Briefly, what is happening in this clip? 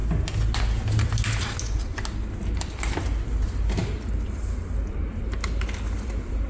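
Irregular light clicks and crinkling, scattered unevenly, over a steady low hum.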